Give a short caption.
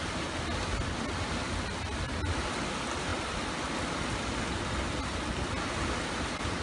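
Torrential typhoon rain pouring down, driven by strong wind: a steady, dense hiss of water.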